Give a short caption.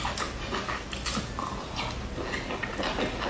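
Close-up mouth sounds of eating steamed dumplings: wet chewing, lip smacks and slurps, with occasional clicks of the dumpling or fingers against a ceramic sauce bowl.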